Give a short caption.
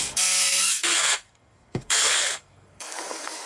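Workshop sounds in short, abruptly cut snippets.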